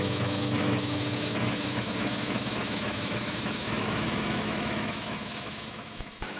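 Compressed-air gravity-feed paint spray gun spraying yellow paint, a hiss that starts and stops many times as the trigger is pulled and released.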